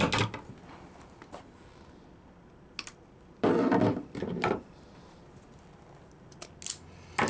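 Hands handling loose wiring and hand tools on a wooden tabletop, making four short bursts of clatter and clicks a few seconds apart, while a short piece of wire is picked out for a splice.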